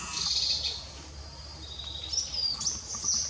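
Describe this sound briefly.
Several birds chirping and calling at once, many short high-pitched notes overlapping throughout.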